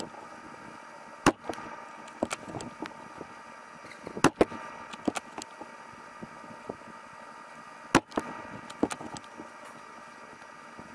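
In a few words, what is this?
air rifle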